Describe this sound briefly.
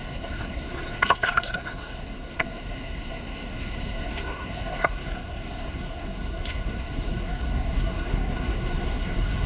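Water splashing and bubbling heard from underwater, as a speared fish is pulled up through the churning surface on a line.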